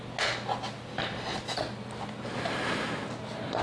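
Silicone rubber bumper case being pulled off an external hard drive: a few sharp snaps as the stretched rubber comes free, the loudest about half a second in and another near the end, with soft rubbing between them.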